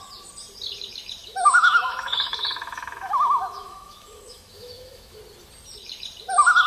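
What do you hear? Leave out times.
Bird calls.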